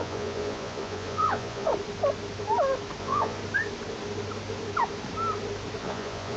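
Newborn puppy giving a string of short, high squeaks and whimpers, about a dozen over four seconds, starting about a second in. A faint steady hum runs underneath.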